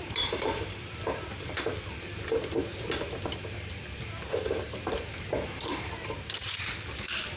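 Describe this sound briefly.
Irregular clinks and knocks of kitchen utensils and cookware, about a dozen taps, over a faint pan sizzle.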